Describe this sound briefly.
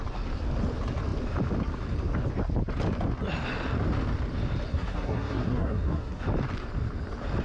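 Wind buffeting the microphone and the mountain bike's tyres rumbling and rattling over a dirt trail at speed.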